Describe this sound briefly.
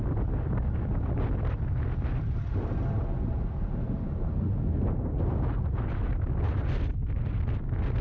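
Wind buffeting a bike-mounted action camera's microphone while riding: a loud, steady low rumble with gusty rustling.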